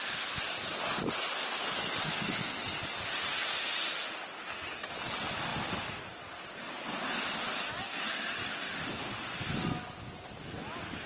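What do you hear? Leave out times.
Skis scraping and sliding over hardpacked, groomed snow.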